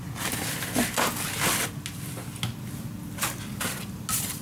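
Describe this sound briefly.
Paper towel rustling and rubbing in two long stretches, with scattered light clicks and knocks before them.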